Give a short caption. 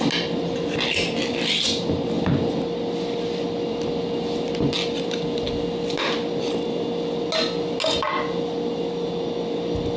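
A SPAM tin's pull-ring lid being opened by hand.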